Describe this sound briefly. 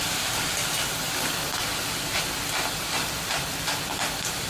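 Battered mushrooms deep-frying in hot oil, a steady sizzle with scattered sharp crackles and clicks.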